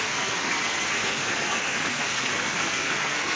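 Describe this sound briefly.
Water pouring from a fountain spout into a swimming pool, a steady, even splashing rush.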